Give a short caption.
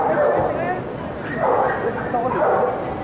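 Dogs barking in short clusters, with people talking underneath.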